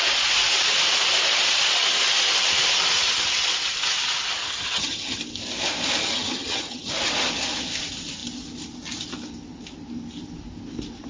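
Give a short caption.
Dry leaves rustling and crackling as they are gathered by hand from a heap.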